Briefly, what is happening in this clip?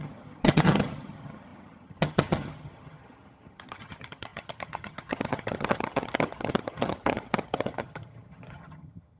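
Aerial firework shells launched from mortars and bursting in a professional display.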